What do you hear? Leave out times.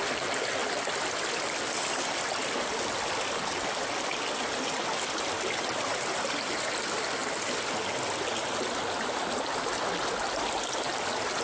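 Shallow rocky creek running over stones and boulders: a steady rush of flowing water that does not change.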